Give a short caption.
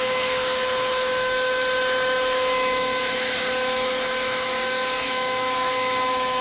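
CNC router's spindle running with a steady high whine over a hiss, as it carves wood.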